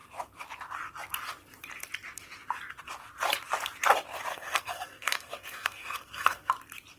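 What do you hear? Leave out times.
Wet cross-stitch canvas being rubbed and squeezed by hand in soapy water, making a faint crackling and squishing.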